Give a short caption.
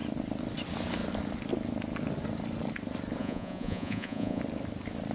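Kitten purring softly and steadily, with a few light clicks over it.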